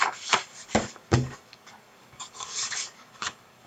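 Pages of a picture book being turned and handled: a few quick paper flicks and taps in the first second and a half, the loudest a dull thump, then a soft rustle of paper.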